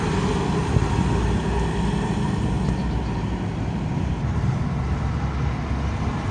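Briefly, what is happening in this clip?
Diesel trucks passing on a road.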